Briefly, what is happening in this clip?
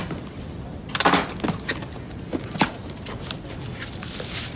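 Cardboard box being opened by hand.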